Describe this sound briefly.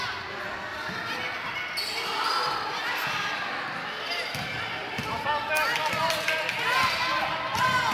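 Live basketball game in a large gym: a ball bouncing on a hardwood court, running feet and girls' and coaches' voices shouting, echoing in the hall.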